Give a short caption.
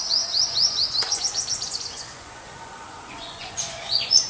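High, rapid chirping trills.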